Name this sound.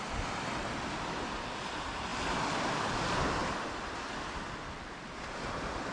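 ocean waves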